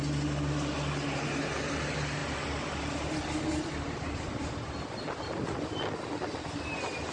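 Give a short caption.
Irish Rail diesel multiple unit pulling into the platform and slowing.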